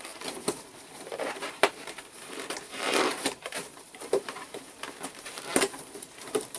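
Inflated latex balloons squeaking and rubbing against one another as they are pulled up through a flat plastic balloon grid frame, with rustling of the plastic netting and irregular small clicks. A longer, louder squeak comes about halfway through.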